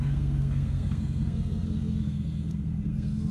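Pickup truck engine running close by, a loud, steady, deep exhaust rumble.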